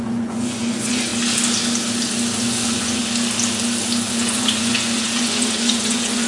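Breaded trout fillet frying in hot oil in a frying pan: the sizzle starts about half a second in as the fish goes into the oil and keeps up steadily with small crackles and pops. A steady low hum runs underneath.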